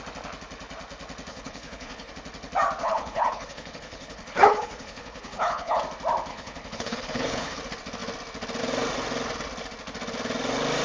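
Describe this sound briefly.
Quad bike engine running steadily.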